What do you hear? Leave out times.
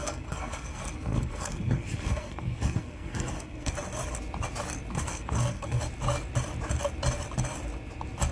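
A stirring rod scraping and clinking against gold-plated pins and the bottom of a glass jar of acid, in quick irregular strokes.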